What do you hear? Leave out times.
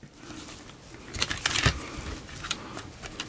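Hard plastic clicking as the roof piece of a Playmobil toy quad is pressed and snapped into place.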